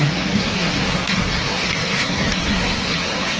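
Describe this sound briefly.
A few faint, scattered clicks and light scraping from the threaded tail cap of an aluminium LED flashlight being screwed back on by hand, over a steady background hiss.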